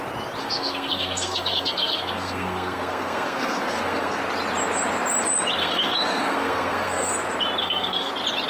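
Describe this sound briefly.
European robin singing: short, high, thin warbling phrases with pauses between them, over steady background noise.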